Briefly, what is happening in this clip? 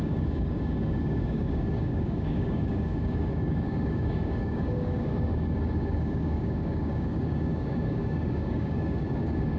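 Airbus A320 jet engines heard from inside the cabin just after takeoff, at climb thrust.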